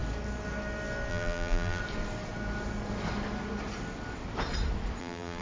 surprisingly clean and quiet recycling center ..... beer bottles return worth $14.17
19 July, 13:15